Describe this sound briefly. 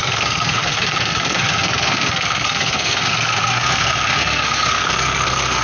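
Express passenger train's sleeper coaches running past a level crossing at speed: a steady rumble and clatter of wheels on the rails, with a steady high tone under it.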